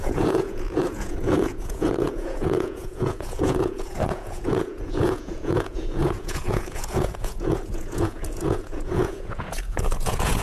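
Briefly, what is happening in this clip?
Refrozen ice being bitten and chewed right at a clip-on microphone.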